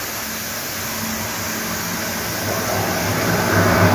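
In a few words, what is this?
shower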